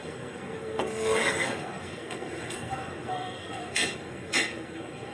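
Metal ladle stirring and scraping through thick cooked dal in a metal pan, with a longer scrape about a second in and two sharp metal clicks about half a second apart near the four-second mark.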